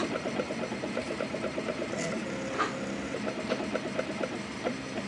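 Small stepper motors of a homemade CNC pen plotter built from DVD/CD drive mechanisms buzzing as they step the pen along, in short runs with brief pauses between strokes.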